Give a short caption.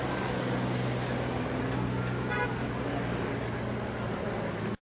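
Busy street: vehicle engines idling and running with a steady low hum.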